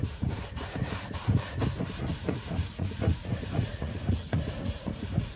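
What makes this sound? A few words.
cloth rubbing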